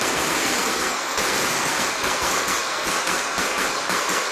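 Loud, dense crackling made of many rapid pops running together.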